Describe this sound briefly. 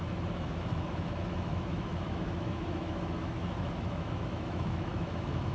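Tractor engine running steadily under load while pulling a New Holland 616 disc mower through hay, heard from inside the cab as a constant drone that does not change.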